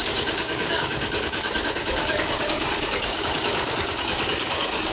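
Tai Sang multi-head computerised embroidery machine with dual sequin attachments stitching at speed, its needles and sequin feeders making a fast, steady mechanical rattle.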